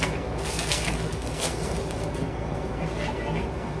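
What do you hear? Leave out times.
A few soft rustles of sheer organza suit fabric being handled and moved, over a steady low hum.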